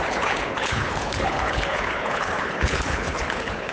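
Spectators applauding in a sports hall, many hands clapping at once and slowly thinning out.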